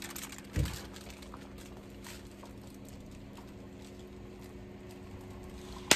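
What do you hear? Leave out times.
Foil-wrapped fish set down on the grate of a small portable charcoal grill.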